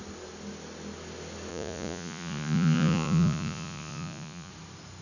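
A motor vehicle's engine, building to a peak about two and a half seconds in and then fading away, as when a vehicle drives past.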